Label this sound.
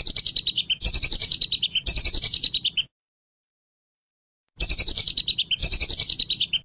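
whistling duck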